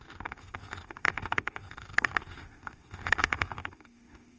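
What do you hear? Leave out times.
Rattling, knocking and scraping of a camera being moved quickly over grass and rough ground.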